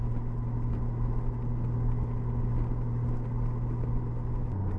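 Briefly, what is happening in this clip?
Honda Gold Wing's flat-six engine running steadily at road speed under wind and road noise.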